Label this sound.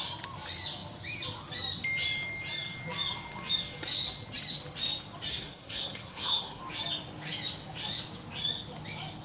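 bird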